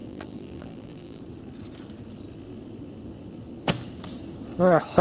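A recurve bow shot: one sharp snap about four seconds in, followed by a lighter click, over a steady high-pitched drone. A short voice comes in just before the end.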